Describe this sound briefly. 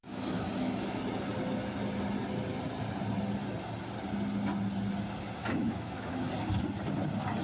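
Diesel engines of a Hitachi hydraulic excavator and dump trucks running steadily.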